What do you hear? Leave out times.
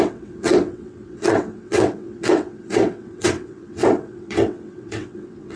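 Kitchen knife chopping fresh herbs on a wooden cutting board.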